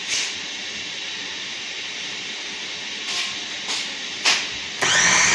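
Emjoi electric food chopper's motor run in one short pulse near the end, rising in pitch as it spins up, blending chocolate sauce in its bowl. Before it, a few light knocks over a steady hiss.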